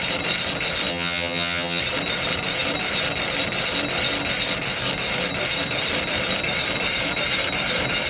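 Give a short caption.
Belt-driven lathe taking a slow facing cut with a carbide tool across a hard, weld-repaired metal part.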